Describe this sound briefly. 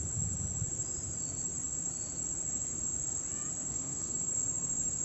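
Steady, high-pitched drone of insects in the forest, with a low rumble beneath it and a few faint high chirps.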